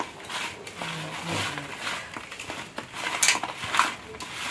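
Sliced red radish rounds being tossed and rubbed with salt by hand on a steel plate: the slices scrape and clatter against the metal, with two sharper clinks about three and four seconds in.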